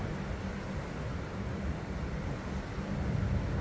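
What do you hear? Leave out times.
Steady wind blowing on the microphone, a low, even rumble, with ocean surf washing onto a sandy shore behind it.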